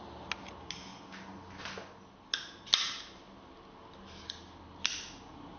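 Hubertus XPress scale-release switchblade being worked by hand: a handful of sharp metallic clicks and snaps, the loudest about three seconds in and another near five seconds, as the coil-spring blade fires open and locks.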